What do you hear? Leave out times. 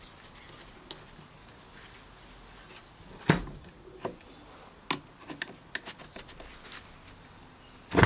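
A rusty benchtop lever metal shear being handled and dismantled.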